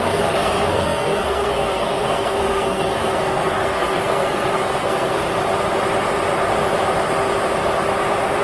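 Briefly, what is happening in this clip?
Steady cabin noise of a vehicle driving at highway speed: engine hum with tyre and wind noise, unchanging throughout.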